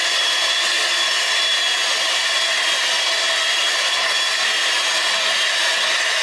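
Electric hand mixer starting up and running at one steady speed with a steady whine, its twin beaters mixing lemon cake batter in a glass bowl.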